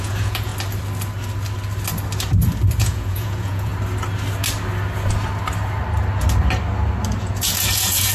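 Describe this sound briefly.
Oil heating in a grill pan with faint sizzling, among kitchen handling sounds.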